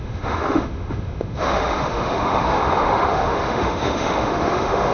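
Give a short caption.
Garden hose with a pistol-grip spray nozzle spraying water onto a cutting board and a plucked chicken carcass.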